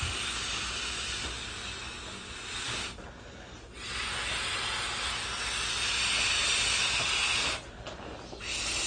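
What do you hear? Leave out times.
A person blowing by mouth into the valve of a vinyl inflatable clownfish toy: long, steady rushes of breath, about six of them, each broken by a short pause for breath.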